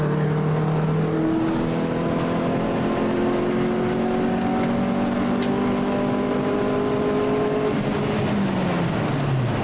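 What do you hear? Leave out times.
A car's engine heard from inside the cabin, accelerating hard through the gears.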